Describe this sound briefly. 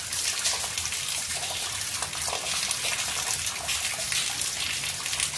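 Rainwater running off the side of a terrace and splashing steadily onto wet ground during light rain, with many small drop ticks scattered through it.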